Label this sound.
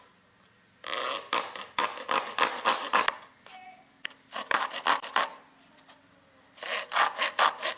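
hacksaw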